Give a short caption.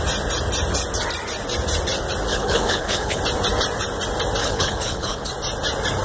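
Crows cawing in short runs of about four calls, heard a few times, over a fast, even, high-pitched ticking that carries on throughout.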